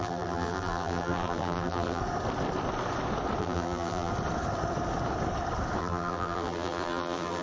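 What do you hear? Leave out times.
A small motor running steadily while moving, with a few steady whining tones over a heavy rumble.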